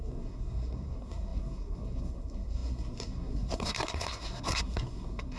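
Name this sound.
rustling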